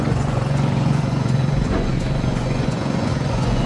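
A steady engine hum, like a motor running at idle, under general street noise.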